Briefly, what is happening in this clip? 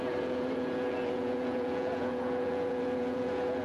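EMD GP9 diesel-electric locomotive's two-stroke 567 engine running steadily under power, heard from inside the cab. It makes a loud, even hum with a strong steady pitch.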